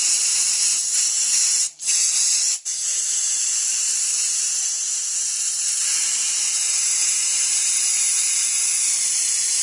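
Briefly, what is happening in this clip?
Aerosol spray-paint can spraying silver paint in long, steady hisses.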